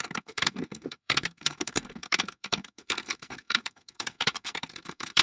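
Quick, irregular clicks and taps of a drum key and a wooden ruler on the chrome hoop and tension rods of a Ludwig Supraphonic snare drum, as the snare-side head is measured and brought to the same height at every lug.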